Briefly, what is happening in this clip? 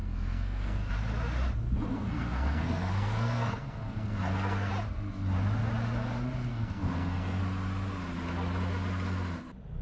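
Car engine revving hard under load as it tows a car out of deep mud on a rope, its pitch rising and falling over a rough, noisy wash.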